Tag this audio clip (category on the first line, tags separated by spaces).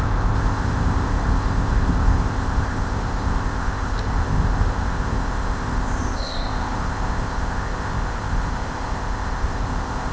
Soundscapes > Nature
alice-holt-forest field-recording meadow natural-soundscape phenological-recording soundscape